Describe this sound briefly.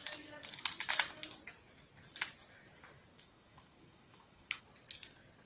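African grey parrot biting and crunching a woven willow-twig ball with its beak.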